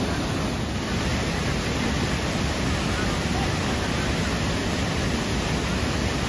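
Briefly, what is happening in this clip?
Steady rushing of a wide waterfall, a broad sheet of muddy floodwater pouring over a long ledge and crashing into the pool below.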